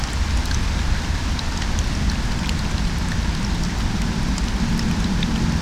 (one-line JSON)
{"date": "2021-08-30 18:14:00", "description": "18:14 Berlin, Alt-Friedrichsfelde, Dreiecksee - train junction, pond ambience", "latitude": "52.51", "longitude": "13.54", "altitude": "45", "timezone": "Europe/Berlin"}